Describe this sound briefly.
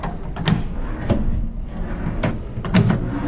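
Drawers of a new USAG Starter tool trolley being pulled open and pushed shut one after another, with a string of sharp clacks and knocks.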